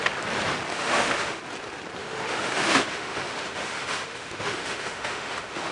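Plastic tarp crinkling and rustling in uneven surges as it is shaken out and lifted by hand. It stops about five and a half seconds in.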